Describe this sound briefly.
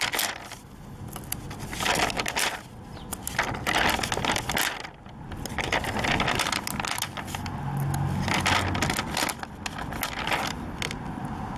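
Puffy stickers being peeled off their plastic backing sheet and pressed onto paper.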